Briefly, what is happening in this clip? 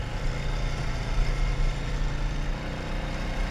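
Honda 450 ATV's single-cylinder four-stroke engine running under way, heard close up from the rider's seat.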